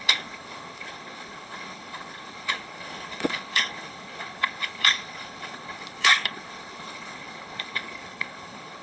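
Irregular sharp clicks and light taps from hands handling an AR-15 lower receiver with its trigger group, about ten in all, the loudest about two-thirds through.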